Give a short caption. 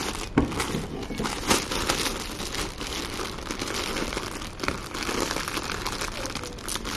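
Thin plastic courier mailer bag crinkling and rustling as hands handle and open it, with frequent sharp crackles of the plastic.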